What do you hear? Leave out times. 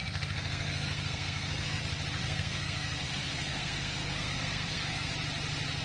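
Band sawmill running steadily: a low motor hum under the steady hiss of the band-saw blade cutting through a log.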